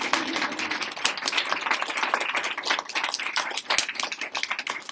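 Applause from a small audience, many hands clapping quickly and irregularly, some of them close by.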